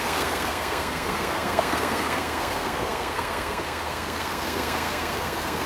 At the beach, sound of the Waves
Zoom H2n MS+XY